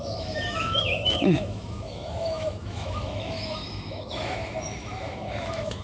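Birds chirping over and over in the garden: short, repeated calls, some higher and thinner. About one and a half seconds in, a single short, loud sound slides quickly down in pitch.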